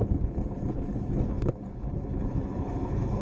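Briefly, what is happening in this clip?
Bicycle rolling along a paved path: steady tyre and frame rumble picked up by the bike-mounted camera, with frequent knocks and rattles as it passes over cracks and joints in the pavement.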